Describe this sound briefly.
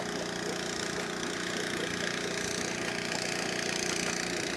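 Boat engine running steadily, a constant even hum with noise from the water and moving air over it.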